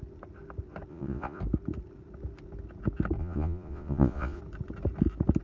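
Irregular plastic clicks and knocks as the rearview mirror's spring-bracket mount is worked onto its windshield anchor button.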